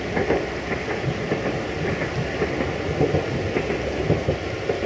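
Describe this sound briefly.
Siemens Desiro diesel multiple unit's engine running.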